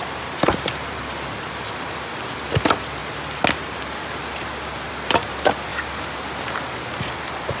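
Split firewood pieces knocking against each other as they are set down and stacked: about six sharp wooden knocks at uneven intervals, some in quick pairs.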